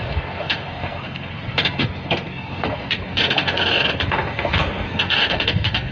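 Clicks and rustling from a plastic oil jug being handled at the engine's oil filler, in short irregular bursts.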